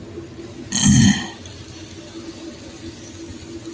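A single short, loud burp about a second in, then a faint steady hum.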